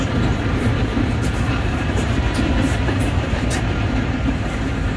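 Tram running on its rails: a steady low rumble, with a few faint clicks in the middle.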